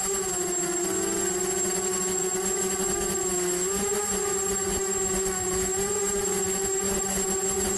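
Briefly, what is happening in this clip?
Diatone Blade 250 quadcopter's brushless motors and propellers whining in flight, heard close from its onboard Mobius camera.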